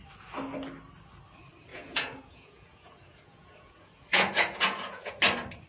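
Sharp clicks and knocks from handling test leads, plugs and terminals on a railway signalling terminal rack: a couple of single clicks, then a quick cluster of loud clicks and knocks about four seconds in.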